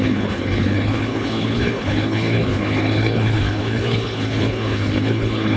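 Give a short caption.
Motorcycle engine running under way.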